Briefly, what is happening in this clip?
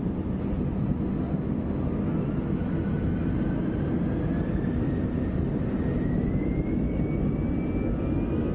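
Airbus A320's jet engines heard from inside the cabin: a steady low rumble while taxiing.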